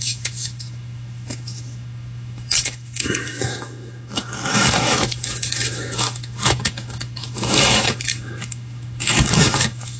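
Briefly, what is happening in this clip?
Tape and cardboard flaps of a wax card box being torn open by hand, in short irregular bursts.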